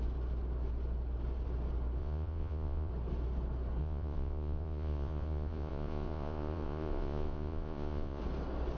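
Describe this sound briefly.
Steady road and engine noise of a moving car, heard from inside the cabin, dominated by a heavy low rumble.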